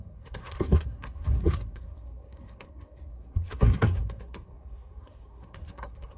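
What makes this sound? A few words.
rabbit hutch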